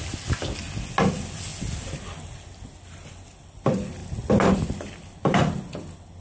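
Spatula scraping and knocking against a ceramic-coated frying pan as sliced chicken is stirred. The strokes are irregular, and the loudest knocks come about two thirds of the way in. A faint sizzle from the pan thins out partway through.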